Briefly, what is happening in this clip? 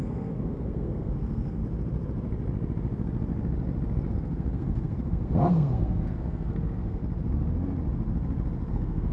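Motorcycle riding through city traffic, heard from the bike itself: a steady engine and wind rumble, with the engines of the surrounding bikes in the group.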